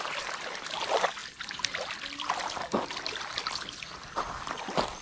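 Small water splashes and lapping at the edge of a lake, coming in short, irregular bursts.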